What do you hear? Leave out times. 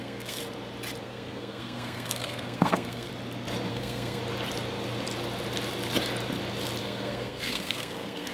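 Kitchen prep sounds.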